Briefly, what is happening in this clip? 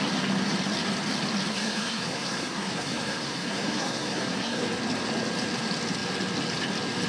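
Water rushing and splashing through a Reflux Classifier test rig.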